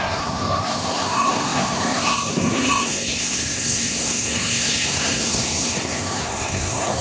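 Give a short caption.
Compressed-air spray gun hissing steadily as it sprays paint onto a jeep body panel.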